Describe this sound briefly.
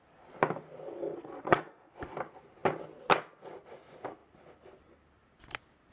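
Handling noise as a leather belt is laid down and coiled on a wooden desk: rustling with a run of sharp taps and knocks.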